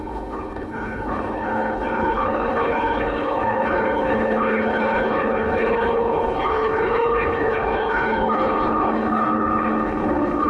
Place du Château, Chambéry, France - Carillon Chambéry
Le carillon de Chambéry depuis la place du château et ses jets d'eau. Jean-Pierre Vittot au clavier.
28 September 2021, ~11:00